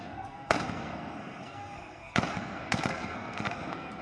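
Gunshots echoing along a city street: four single shots, irregularly spaced, the first about a second in and the loudest two about 1.7 seconds apart.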